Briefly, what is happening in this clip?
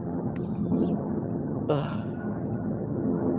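A four-engine turboprop airplane passing overhead: a steady, low droning hum from its propellers and engines.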